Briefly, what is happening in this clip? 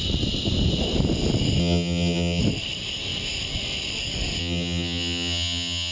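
Zip line trolley pulleys running along the steel cable with a steady high whine, over heavy wind buffeting the microphone.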